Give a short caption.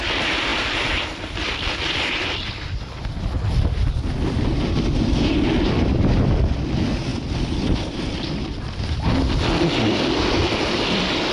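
Wind buffeting the microphone while a snowboard slides and carves over packed snow, its edges scraping in a hiss that swells and fades with the turns.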